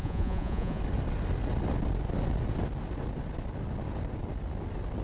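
Rushing wind buffeting the camera microphone at speed, over the running engine of a Yamaha MT-09 three-cylinder motorcycle; a little quieter from about halfway.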